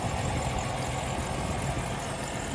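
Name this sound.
diesel engine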